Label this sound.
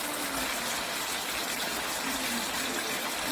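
frying food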